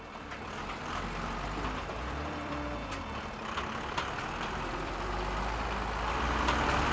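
Heavy military trucks driving: a deep engine rumble with road noise that fades in and grows steadily louder as the convoy approaches, with a few sharp knocks or rattles.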